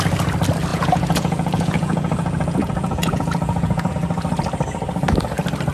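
Shallow seawater trickling and lapping over a coral-rock beach, full of small ticks and splashes, under a steady low hum that fades out about two-thirds through. Two low thumps near the end.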